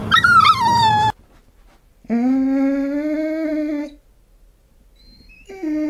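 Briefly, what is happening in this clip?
A run of animal calls.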